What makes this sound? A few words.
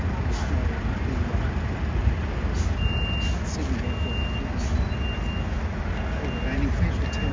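reversing alarm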